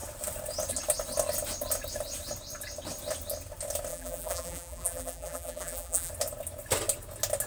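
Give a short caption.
A cloth wiping and scrubbing a metal gas range top, with scattered rubs and small knocks, over a steady hum.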